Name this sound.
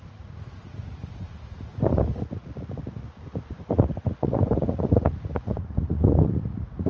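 wind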